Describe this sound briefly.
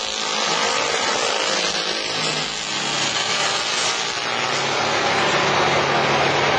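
Several vintage racing motorcycles passing on a circuit, their engines buzzing and rising and falling in pitch as they rev through the gears.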